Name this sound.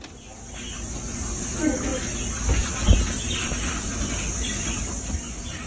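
pizza dish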